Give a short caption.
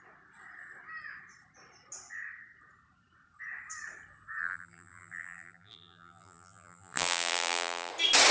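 Harsh squawking calls repeat from the tree canopy.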